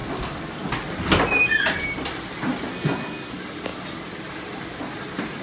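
Kitchen clatter as a spoon is fetched: a brief rattle with a short metallic clink about a second in, then a softer knock about two and a half seconds in.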